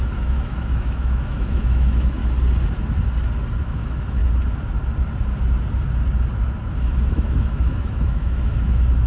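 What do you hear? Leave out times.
Car driving along a street, heard from inside the cabin.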